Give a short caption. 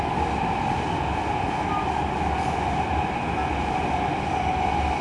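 Tokyo Metro 10000 series subway train heard from inside a car, running in tunnel: a steady rumble of wheels and running gear with a strong tone that sinks slightly in pitch as the sound eases a little, and an occasional faint click.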